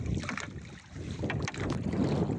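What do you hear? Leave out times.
Wind buffeting the microphone over water slapping against a small outrigger boat's hull, with irregular knocks and rustles as a gill net is paid out over the side.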